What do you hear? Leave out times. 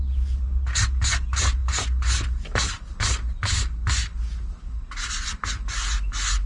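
Writing tool scratching across a makeshift notepad as a plan is drawn.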